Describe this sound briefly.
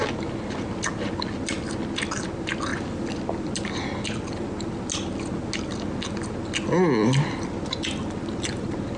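A person eating a grape Kool-Aid dill pickle: biting and chewing, with sharp irregular crunches throughout.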